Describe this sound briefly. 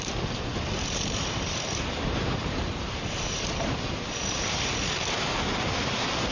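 Surf washing onto a sandy beach, with wind on the microphone. A faint high-pitched shrill sound comes and goes in short spells several times.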